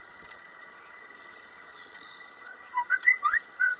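A quick run of about six clear whistled notes near the end, short and mostly rising in pitch, over a steady background hiss with faint ticks.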